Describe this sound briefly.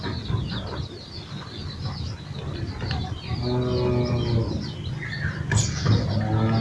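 Young chicks peeping continuously in quick, high cheeps.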